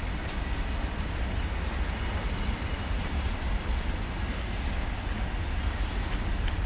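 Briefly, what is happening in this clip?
Steady rumbling noise of a goods train of covered wagons rolling along the track, heaviest in the deep bass and unchanging throughout.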